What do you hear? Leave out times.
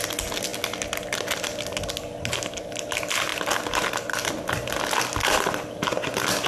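Trading-card pack wrapper crinkling and cards being handled and slid against each other.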